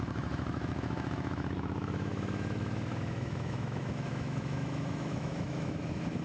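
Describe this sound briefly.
Motorcycle engine running while riding, over a low rumble.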